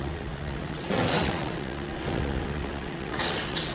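Garbage truck at work: a steady mechanical hum breaks off with a sudden loud clatter about a second in, and two short sharp hisses come near the end.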